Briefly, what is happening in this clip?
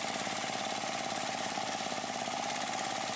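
Chinese D30 single-cylinder diesel engine running steadily under load, driving the rotary cutter of a ditch-digging machine through paddy mud.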